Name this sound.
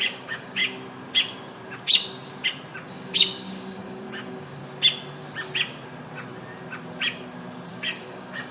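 robin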